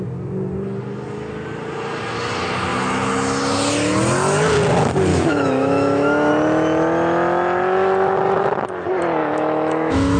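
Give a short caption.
Two V8 race cars, an LS3-powered Pontiac GTO and a twin-turbo BMW M8 Competition, accelerating hard from a rolling start. Their engine pitch climbs steadily and drops back at each upshift, several times through the gears.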